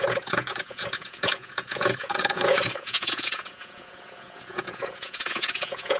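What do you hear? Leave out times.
Metal pick scraping and picking excess goop from around a small window opening in plywood.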